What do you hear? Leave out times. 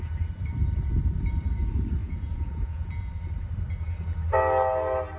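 CSX SD40-2 diesel-electric locomotive with its EMD 16-cylinder two-stroke diesel working as it approaches and passes, its deep engine rumble growing louder.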